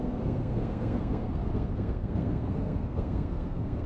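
Strong wind buffeting the microphone of a motorcycle riding at road speed, a steady dense rumble with the bike's engine and road noise faint beneath it.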